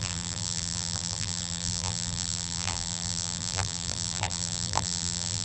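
Steady high-pitched drone of insects, over a low rumble, with scattered short clicks and ticks.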